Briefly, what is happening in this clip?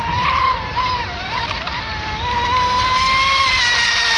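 Brushless electric RC speedboat (4074 2000kV outrunner motor on a 6S lipo) whining at speed. The pitch climbs a little and holds.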